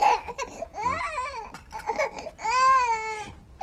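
A hungry baby crying in a string of wails that each rise and fall, the longest and loudest near the end.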